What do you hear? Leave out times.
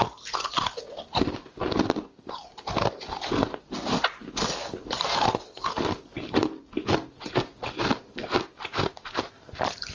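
Powdery freezer frost being bitten and chewed, picked up by a microphone close to the mouth: a dense run of crisp, rapid crunches.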